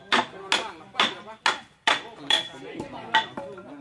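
A hammer striking the wooden frame of a large wooden swing as it is knocked apart. The blows come about two a second, eight in all, each ringing briefly, and stop about three and a half seconds in.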